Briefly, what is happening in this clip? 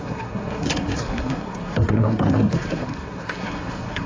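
A small rowboat working on the water.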